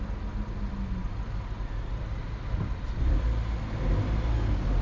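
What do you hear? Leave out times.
Car road and wind noise while driving, fading as the car slows to a stop at a traffic light; while stopped there is a quieter low, steady engine hum.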